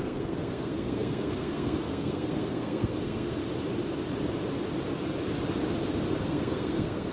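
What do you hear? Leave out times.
Surf breaking on a sandy beach, a steady rushing wash of waves, with wind blowing over the microphone.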